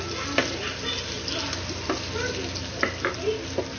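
Wooden spatula stirring and scraping pork adobo around a frying pan while the oil and butter sizzle steadily, with a few short knocks of the spatula against the pan, most of them about three seconds in.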